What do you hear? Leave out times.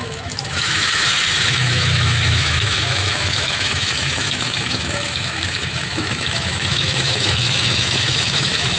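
Potato-and-egg kabab batter frying in oil in a non-stick pan.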